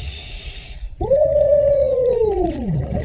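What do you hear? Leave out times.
A scuba diver breathing underwater through a regulator: hissing inhalations alternate with long bubbling exhalations.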